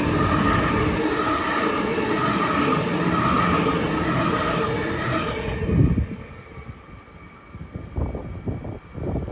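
Sydney Trains Waratah double-deck electric train running past a station platform, with the motor whine, wheel and rail noise pulsing as the cars go by. The noise swells and then drops away sharply about six seconds in as the train clears, leaving a fainter rumble of a distant train.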